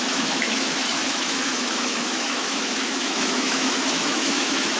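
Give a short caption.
Water from an indoor water feature's fountain jets spraying and splashing onto a wet floor: a steady, rain-like rush of water.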